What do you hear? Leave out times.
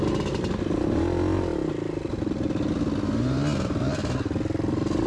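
Suzuki DR 125 trail bike's single-cylinder four-stroke engine running at low to middle revs, the revs rising and falling again and again as the bike is ridden over rough ground, with some clatter from the bike.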